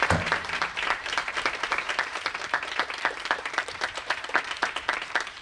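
Audience applauding, dense clapping that starts to thin out near the end.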